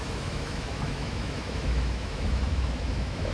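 Steady rush of water in a log-flume channel around a moving boat, with wind rumbling on the microphone, heavier from about one and a half seconds in.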